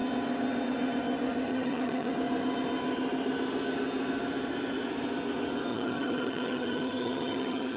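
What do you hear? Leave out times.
O scale model freight train rolling past, a steady, even running sound of its metal wheels on the track.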